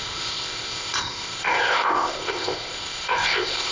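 Frozen onions and bell peppers sizzle steadily on a hot Blackstone flat-top griddle. A metal utensil scrapes and clanks against the steel griddle top four times: about a second in, twice around two seconds, and a little after three seconds.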